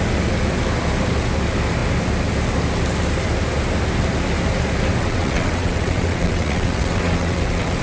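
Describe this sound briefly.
Steady industrial machinery noise: an even, unbroken hiss with a low hum underneath.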